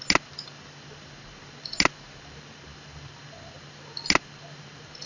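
Four single clicks of a computer mouse button, spaced unevenly over a few seconds, placing points of a polyline in a CAD program.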